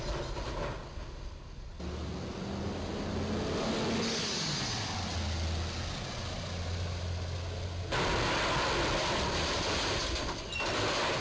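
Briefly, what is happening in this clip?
Box truck engines and road traffic noise.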